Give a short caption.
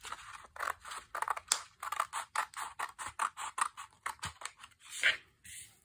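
Scissors snipping through thick scrapbook paper in a run of short, quick cuts, trimming the edge of a folded sheet square.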